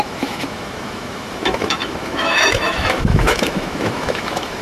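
Scattered metallic clicks and knocks of a long wrench being worked on a bolt of a car's front suspension, with a short rasping stretch a little past halfway.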